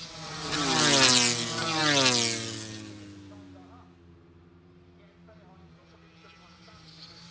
Silverstone Circuit, Towcester, UK - british motorcycle grand prix 2021 ... moto grand prix ...
moto grand prix free practice one ... maggotts ... dpa 4060s to Zoom H5 ...